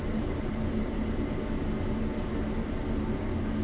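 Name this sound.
kitchen ventilation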